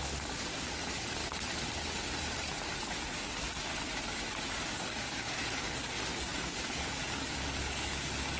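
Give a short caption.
Water from fountain jets splashing into a stone basin, mixed with falling rain: a steady, even hiss of water.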